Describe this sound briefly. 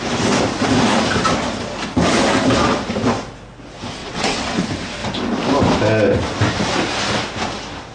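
Cardboard shipping box and plastic packaging being handled and moved.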